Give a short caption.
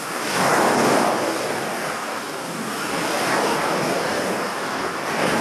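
Sea waves breaking on a shore.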